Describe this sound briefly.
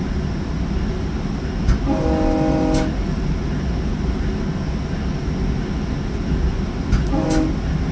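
Commuter train horn sounding four blasts, long, long, short, long, the grade-crossing warning pattern, with the last blast held longest. Under it runs the steady rumble of the train's wheels on the rails, heard from inside a coach moving at speed.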